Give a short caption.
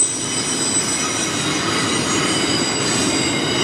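Intermodal freight cars with double-stack containers and trailers rolling steadily past on a curve.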